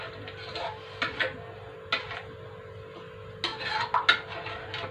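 Metal ladle clinking and scraping against a wok as a thick spice paste is stirred, with a few scattered clinks and a quicker run of them a little before the end. A steady hum runs underneath.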